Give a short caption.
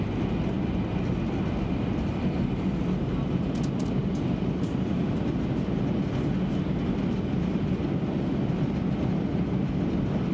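Steady interior running noise of an E3-series Shinkansen at speed, heard inside the passenger cabin: an even low rumble of wheels and air.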